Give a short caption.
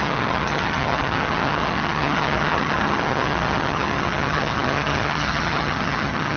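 Steady street traffic noise, with motor vehicles running close by. A few light clicks and knocks come through.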